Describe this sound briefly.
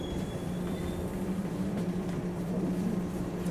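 Inside a stopped JR 113-series electric train carriage.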